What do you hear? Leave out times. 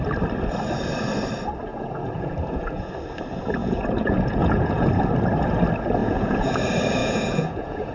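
A scuba diver breathing through a regulator underwater.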